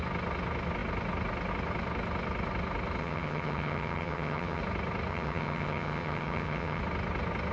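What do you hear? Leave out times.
Scania P-series truck's diesel engine idling steadily.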